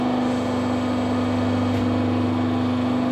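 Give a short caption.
Hydraulic press's electric motor and pump running with a steady hum as the ram presses down on an aluminium motorcycle engine crankcase.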